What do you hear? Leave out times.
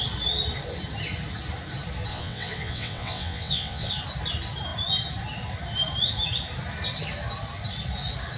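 Small birds chirping in quick, short repeated notes throughout, over a steady low background rumble.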